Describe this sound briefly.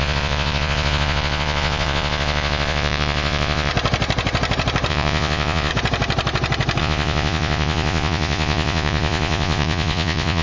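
John Deere two-cylinder tractor engine pulling a weight-transfer sled under load, a fast, steady popping exhaust beat over a low drone.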